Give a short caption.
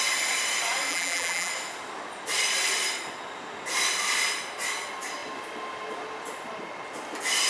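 LNER Azuma (Class 800-series) train moving along a curved platform road over a steady rumble.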